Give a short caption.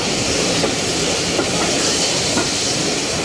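Steam-hauled train running, heard from the carriages behind GWR Manor class 4-6-0 locomotive 7828 Norton Manor, with continuous wheel and rail clatter.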